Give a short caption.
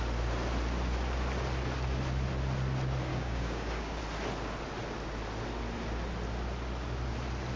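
Jet ski engine running over the rush of breaking waves and spray in rough water.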